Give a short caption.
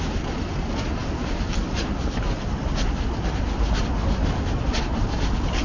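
A walker's footsteps on a paved path, light clicks at an irregular walking pace, over a steady low rumble of wind and handling noise on the microphone.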